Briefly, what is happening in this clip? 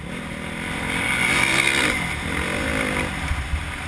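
KTM 350 SX-F's single-cylinder four-stroke engine being ridden hard, its pitch rising and falling again and again with throttle and gear changes, heard from a helmet camera with wind rumbling on the microphone.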